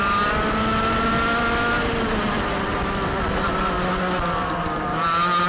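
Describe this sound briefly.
Dirt kart engine at racing speed, heard from on board.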